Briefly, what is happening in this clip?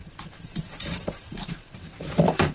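Raw pumpkin cubes dropped by hand into a pot of hot water: a scatter of small, irregular knocks and splashes.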